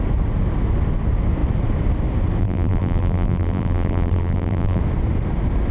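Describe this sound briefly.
Mini John Cooper Works driving at speed, picked up by a camera on its bonnet: a steady low wind rumble over the engine and tyre noise.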